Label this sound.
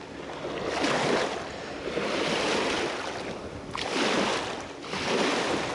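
waves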